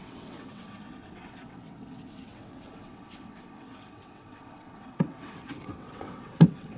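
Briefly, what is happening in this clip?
Handling sounds of a T-Com Sinus 400 DECT cordless phone handset: a few sharp plastic clicks and knocks.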